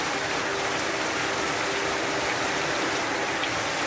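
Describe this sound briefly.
Heavy rain falling steadily, with honeybees buzzing in short spells as they fly close past the hive entrance.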